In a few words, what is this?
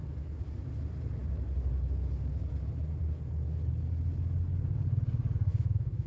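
road traffic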